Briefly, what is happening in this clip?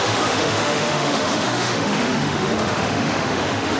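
Several hobby stock race cars' engines running hard around a dirt oval, their pitch rising and falling as they go through the turns.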